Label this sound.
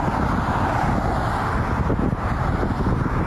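road traffic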